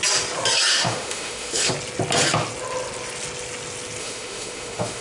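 Steel spoon stirring thick mushroom masala gravy in a stainless steel frying pan: about four wet scraping strokes in the first two and a half seconds, then a quieter steady sizzle of the gravy cooking, with one light tap about five seconds in.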